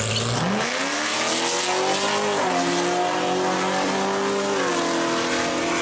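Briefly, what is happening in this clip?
Acura NSX and C7 Corvette Grand Sport drag racing.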